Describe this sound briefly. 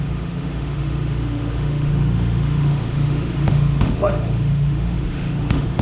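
Boxing gloves smacking focus mitts during sit-up punches. After a stretch with only a steady low hum.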